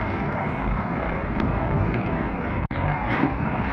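Steady background noise of an outdoor livestock market, like distant traffic, with faint voices under it. The sound cuts out for an instant about three seconds in.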